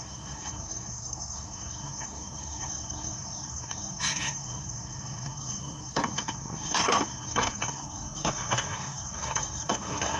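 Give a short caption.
Cordless drill spinning up and running in several short bursts.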